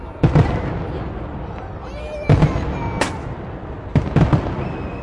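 Aerial firework shells bursting: sharp bangs in pairs and small clusters, about half a second in, around two and a half to three seconds in, and again just past four seconds. Each cluster is followed by a fading rumble.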